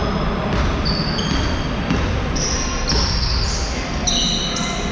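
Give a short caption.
Basketball shoes squeaking again and again on the sports-hall floor as players run and cut, over the dribbling and general noise of live play, echoing in the large hall.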